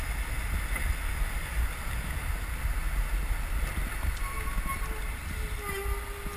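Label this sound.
wind noise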